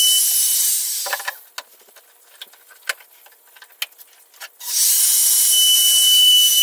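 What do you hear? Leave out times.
Handheld router with a 45-degree chamfer bit running at high speed and cutting a chamfer along the edges of a curved wooden header beam: a steady high whine over a loud hiss.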